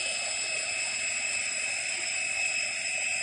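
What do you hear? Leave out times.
Steady high-pitched whine of a jet airliner's turbine on the apron, over a rushing noise.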